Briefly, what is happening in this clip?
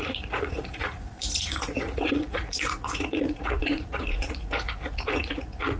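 Close-miked chewing of rice and salted pollock roe.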